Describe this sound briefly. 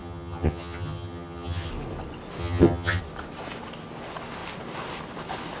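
Close-up chewing and lip-smacking of someone eating smothered turkey wings and mashed potatoes, with many short sharp wet smacks and clicks at irregular intervals.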